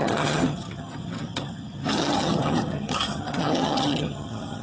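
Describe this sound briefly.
Indistinct talking, mixed with wooden cabin drawers being slid open and shut.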